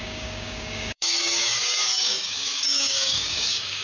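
An angle grinder working metal, a steady harsh hiss that starts abruptly about a second in after a brief low hum.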